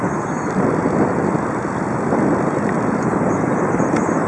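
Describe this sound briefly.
Airbus A319 twin jet engines at takeoff thrust during the takeoff roll: a steady rushing jet noise.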